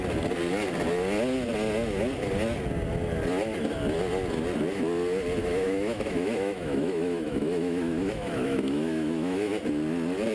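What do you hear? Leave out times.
Dirt bike engine revving up and down continuously as it is ridden along a trail, its pitch rising and falling with throttle and gear changes.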